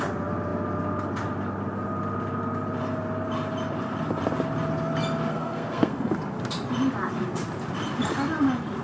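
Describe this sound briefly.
A route bus's diesel engine pulling away from a stop.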